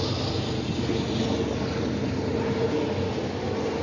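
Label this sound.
freight train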